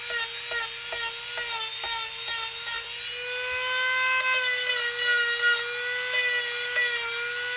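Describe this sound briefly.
Dremel rotary tool running at high speed with a sanding bit on carved wood: a steady high whine that wavers and dips in pitch as the bit is pressed into the wood, with a quicker rhythmic wobble through the long middle stretch.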